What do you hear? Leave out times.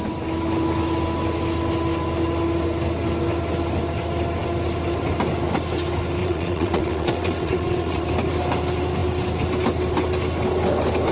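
A railway car's bogie wheels running along the rails, heard close from beneath the car: a steady rolling rumble and rail noise. Faint whining tones in it rise slowly in pitch.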